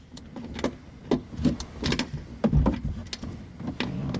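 Sharp metal clicks of an 8mm wrench working the grab-handle bolts loose, coming unevenly about two or three a second, with one duller knock about halfway through.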